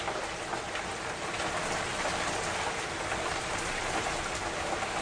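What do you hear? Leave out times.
Steady rain falling.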